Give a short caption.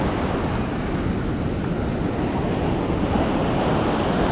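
Ocean surf washing on a sandy beach, a steady rushing sound, with wind buffeting the microphone and adding a low rumble.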